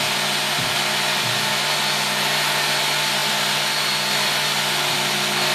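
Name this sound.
belt sharpener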